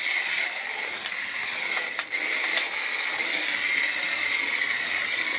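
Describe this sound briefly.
Small geared electric motor of a battery-powered toy mouse whirring steadily, with a few light clicks.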